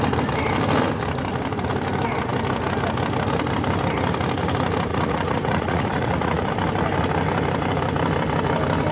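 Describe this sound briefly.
ProCharger-supercharged Chevrolet S10 drag truck's engine idling steadily.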